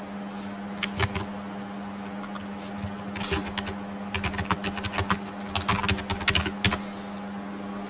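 Typing on a computer keyboard: irregular runs of key clicks, busiest in the second half, over a steady low hum.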